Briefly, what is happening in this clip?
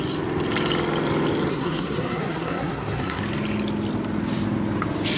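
Distilled water poured from a plastic jug into a car's coolant reservoir, filling it during a radiator flush.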